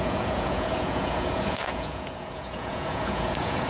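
Aquarium water trickling and bubbling steadily, as from the tank's filter, with one sharp click a little before the middle.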